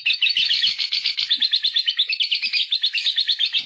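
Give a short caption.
Lovebird singing a long, unbroken 'ngekek' chatter.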